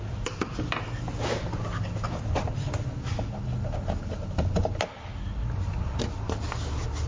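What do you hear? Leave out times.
Plastic air filter box and intake hose being worked loose and pulled from a car's engine bay: many scattered clicks, knocks and scrapes of plastic against plastic and metal. A steady low hum runs underneath.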